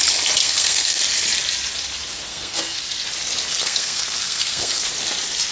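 Rack of lamb searing on a hot charcoal grill grate: the meat and its fat sizzle steadily, with small crackles and pops. The sizzle eases slightly about halfway through.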